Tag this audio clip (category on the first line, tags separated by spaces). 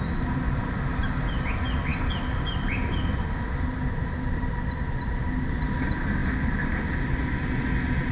Soundscapes > Nature
weather-data data-to-sound raspberry-pi sound-installation natural-soundscape field-recording alice-holt-forest